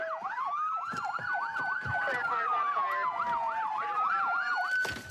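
Two police car sirens sounding together: one on a fast yelp, rising and falling about three times a second, the other on a slow wail gliding up and down. A short burst of noise cuts in about five seconds in.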